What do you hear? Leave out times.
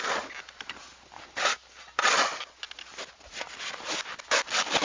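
Two snow shovels, one metal-bladed and one plastic, scraping and pushing snow across bare lake ice in repeated irregular strokes, clearing the snow down to the ice.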